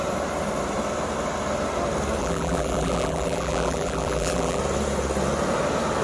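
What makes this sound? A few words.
excavator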